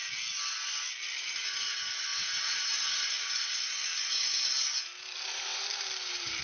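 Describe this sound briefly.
Angle grinder with a cutting disc cutting a V notch into steel square tubing, a steady loud grinding with a high whine.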